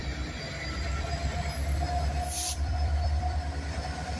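Norfolk Southern diesel locomotive running close by with a deep, steady engine drone, over a thin, steady squeal of train wheels on the rails; a brief hiss about two and a half seconds in.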